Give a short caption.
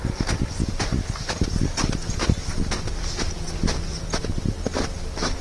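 Footsteps in snow at a walking pace, a run of short crunches of uneven loudness.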